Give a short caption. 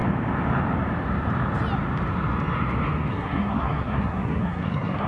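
Jet airliner engines at takeoff thrust, heard across open water.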